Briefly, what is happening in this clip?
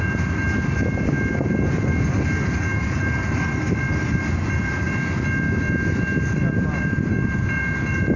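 Freight train of tank cars and boxcars rolling past through a grade crossing: a steady low rumble of wheels on rails, with steady high ringing tones held over it.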